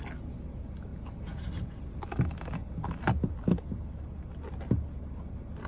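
A deer biting into a carrot and crunching it, a run of sharp crunches in the middle, over a steady low hum.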